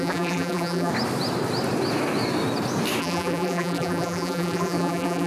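A small bird chirps in quick series of short high notes, about three a second, breaking off a little after halfway and then chirping again, over a steady low hum of outdoor background noise. A brief hiss-like burst of noise comes about halfway through.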